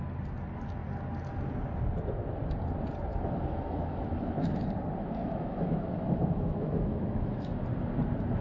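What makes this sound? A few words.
road traffic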